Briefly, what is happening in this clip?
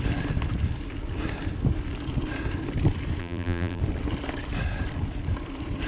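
Mountain bike riding fast along a dirt singletrack: wind buffeting the camera microphone over the rumble of knobby tyres on the trail, with the bike rattling and clicking over small bumps.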